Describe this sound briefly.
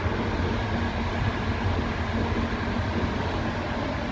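Older-type passenger coach running along the track, heard from inside the compartment: a steady rolling rumble of wheels on rail.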